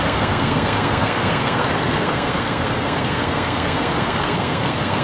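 Steady rain falling, an even hiss with a few faint drop ticks scattered through it.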